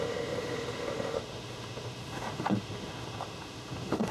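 A small scoop digging into loose, crumbly beetle-larva rearing soil, giving soft scrapes and two short knocks, the second one sharper and louder near the end.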